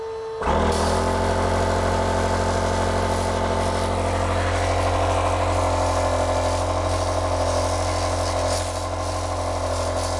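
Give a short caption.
Electric kite pump blowing drilling dust out of a hole drilled in a concrete slab, its motor running with a steady hum.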